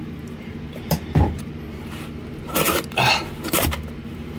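A small corrugated cardboard mailer box being handled on a table: one sharp knock about one and a half seconds in, then a few short scraping, rubbing sounds of cardboard a little past the middle.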